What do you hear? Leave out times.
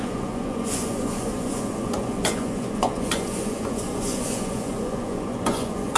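Metal ladle scraping and knocking against a wok while pad thai noodles with chicken and carrots stir-fry over a steady sizzle. The scrapes and knocks come at irregular moments, a few of them sharper and louder.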